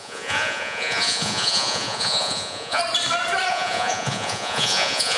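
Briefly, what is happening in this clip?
A basketball bouncing on a hardwood gym floor during live play, amid indistinct shouting and chatter from players and spectators.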